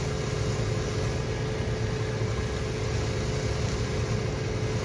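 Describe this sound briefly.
Shoe finishing machine running steadily, its motor giving a constant hum with a steady tone, while the sole edge of a leather boot is sanded against a spinning wheel.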